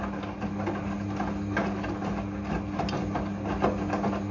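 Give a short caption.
Midea front-loading washing machine washing: a steady motor hum with many soft, irregular knocks as the drum lifts and drops the wet clothes.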